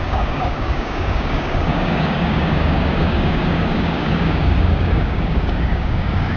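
Wind noise on the microphone over the steady wash of ocean surf.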